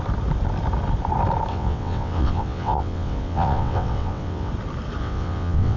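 Handling noise: a plastic raincoat and grass stems brushing and rustling close to a head-mounted camera while set fishing rods are pulled up, with a low rumble and a few sharp knocks, the loudest about two and a half seconds in.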